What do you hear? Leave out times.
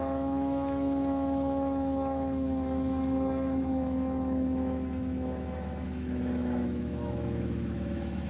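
Propeller-driven aerobatic monoplane's piston engine and propeller heard from the ground.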